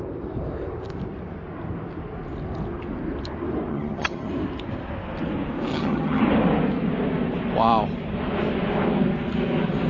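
A golf driver striking a ball off the tee: one sharp click a little over four seconds in. It sits over a steady low rumble that grows louder in the second half.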